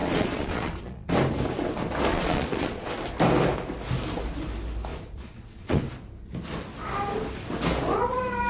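Plastic carrier bags and clear bags of dry rice and chickpeas rustling and crinkling as they are handled and lifted out, with the loudest crackle about three and a half seconds in. Near the end come two short pitched cries with a wavering pitch, and then all sound cuts off suddenly.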